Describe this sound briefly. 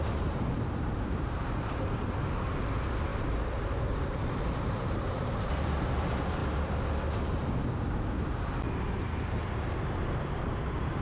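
Heavy diesel trucks driving past on a multi-lane road: a steady engine rumble with tyre noise on asphalt.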